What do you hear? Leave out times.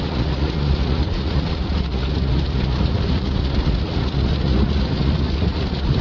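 Heavy rain drumming on a car's windshield and roof, heard from inside the cabin over steady tyre noise on a wet road and engine hum. The sound is steady.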